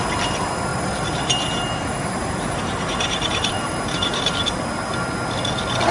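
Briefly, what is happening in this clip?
Gantry CNC drilling-milling machine's spindle cutting a round metal workpiece: a steady machine whine under intermittent scratchy, chattering cutting noise.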